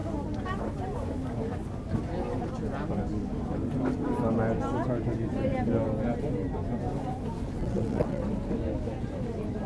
l'isle sur la sorgue, quai rouge de l' isle, market - l'isle sur la sorgue, quai rouge de l'isle, market
On the weekly market at L'Isle Sur la Sorgue nearby one of the Sorgue river channels. Market stands and vistors passing by on the narrow road.
international village scapes - topographic field recordings and social ambiences